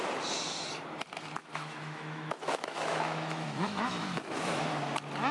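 Roman candles firing: sharp pops at uneven intervals over a steady hiss of burning fireworks.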